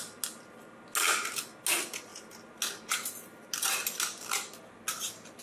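Scissors snipping strips off the rim of a thin aluminium drink can: about a dozen sharp, crisp snips at irregular spacing, the loudest about a second in.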